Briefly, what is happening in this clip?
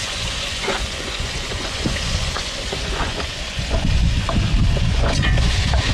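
Blue crab pieces frying in hot oil in a steel pot, sizzling steadily as more crab goes in and is turned. Metal spoon clinks and scrapes against the pot now and then.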